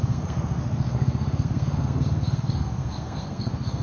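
Insects chirping: a row of short high chirps about five a second with a steady high trill above, over a fast-pulsing low rumble.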